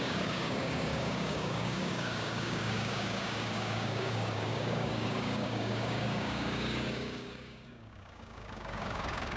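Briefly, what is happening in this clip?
Land Rover engine running and revving through an off-road section.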